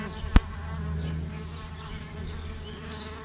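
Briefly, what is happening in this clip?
Wild bees buzzing as they fly close around the nest holes of an insect hotel, a low hum that swells and fades as they pass. Several sharp clicks.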